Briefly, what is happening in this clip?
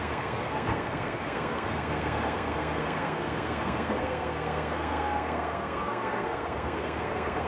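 KiHa 40-series diesel railcar with its diesel engine running, a steady low rumble under a wide wash of train noise that holds at a constant level.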